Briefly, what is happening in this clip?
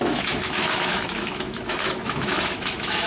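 Plastic bags and wrapping crinkling and rustling as groceries and an appliance are unpacked from a cardboard box, with scattered small knocks and clatter.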